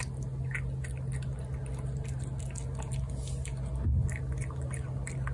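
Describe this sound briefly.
A cat chewing wet cat food close up, many small wet clicks of its jaws and teeth, over a steady low hum.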